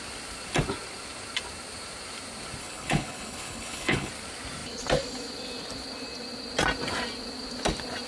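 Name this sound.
knocking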